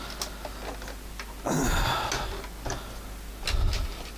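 An Atari 800's plastic case being handled and turned over on a wooden desk. About two seconds in there is a loud rush of handling noise lasting about half a second, then a few light clicks. Near the end comes a dull thump as the computer is set down upside down.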